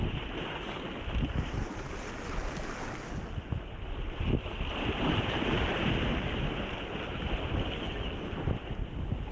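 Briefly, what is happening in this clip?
Strong wind buffeting the microphone over breaking surf.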